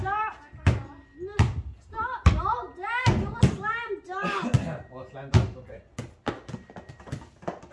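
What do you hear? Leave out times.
Basketball bouncing on a concrete patio: many sharp bounces, irregularly spaced, between stretches of voices.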